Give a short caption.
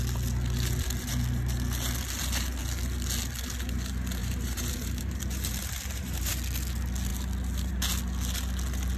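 Rustling and crunching with scattered crackles, over a steady low hum.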